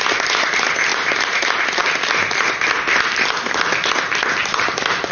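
Audience applauding: many hands clapping in a dense, irregular patter.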